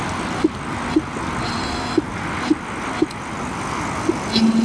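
Steady wind and road noise from riding an Electric Bike Company Model J e-bike, with a short chirp about every half second to a second. A steady low hum comes in for about a second near the end.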